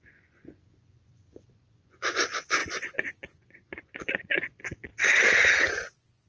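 Pit bull's breathy huffs and snuffles: quiet at first, then a string of short huffs from about two seconds in, and one longer, louder breath about five seconds in.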